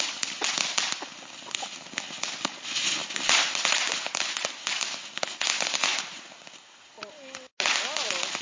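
Ground fountain firework spraying sparks, a dense run of sharp crackling pops over a steady hiss.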